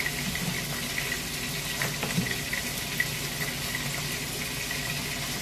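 Saucepan of chickpea rice at a rolling boil, bubbling steadily, with salmon fillets frying in oil alongside, a steady hiss with small crackles.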